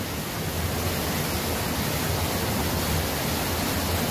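Fast-flowing river water rushing steadily over rocks.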